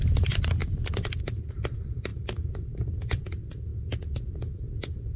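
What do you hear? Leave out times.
Wood fire burning in a clay-and-stone fireplace, crackling with many sharp pops and snaps over a low steady rumble.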